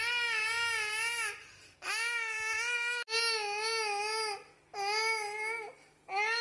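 A young girl fake-crying: a string of loud, long, wavering wails, one after another with short breaths between. It is put-on crying, not real distress.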